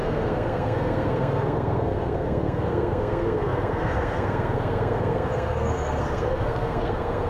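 Motorcycle engine running steadily while riding in slow traffic, under constant road and wind noise. A short click comes just after the start.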